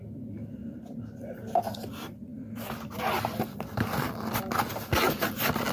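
A sharp click about one and a half seconds in, then dense scraping, creaking and rustling of a white foam takeout container being handled and moved close to the microphone, growing louder toward the end.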